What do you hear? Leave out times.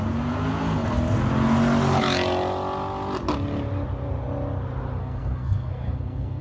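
2016 Corvette Stingray C7's V8 accelerating hard past on a race track.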